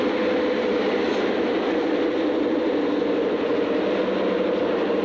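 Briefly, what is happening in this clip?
Rio Grande EMD F9 diesel locomotives passing close with a loud rushing run.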